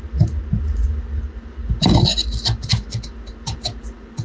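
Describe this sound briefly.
Metal air-motor cylinder of an Ingersoll Rand 2190Ti impact wrench being worked by hand into the bore of its housing: scattered sharp metal clicks and knocks.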